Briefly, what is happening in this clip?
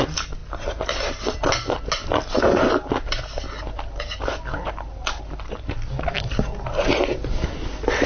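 Close-up eating sounds of a person slurping saucy noodles.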